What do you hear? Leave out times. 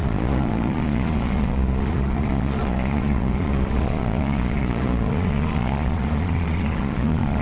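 Fishing bangka's inboard engine running steadily at constant speed, a low even drone with no change in pitch or level.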